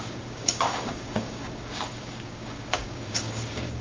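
Straight pins being pulled out of stiff interfacing-backed fabric: a few light, separate clicks and rustles of handling, over a faint steady hum.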